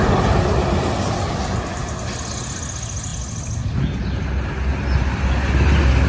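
Scania S650 truck's V8 diesel engine running as the tractor unit and trailer drive slowly past, a deep steady rumble that eases slightly midway and swells again near the end. A brief high whistle sounds around the middle.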